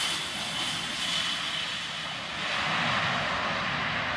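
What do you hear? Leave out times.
Cessna 750 Citation X business jet landing, its two Rolls-Royce AE 3007 turbofans whining with high tones that slide downward as it passes low over the runway. The jet noise dips, swells again during the rollout down the runway.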